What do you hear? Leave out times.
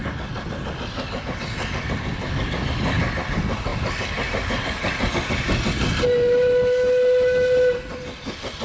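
Saddle-tank steam locomotive working hard as it approaches with a train, its exhaust beats steady and growing louder.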